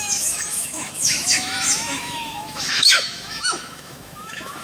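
Birds chirping and whistling, with quick high falling chirps and longer whistled notes, and one sharp, loud call about three seconds in.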